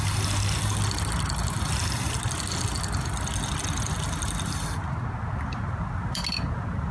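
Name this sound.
aerosol spray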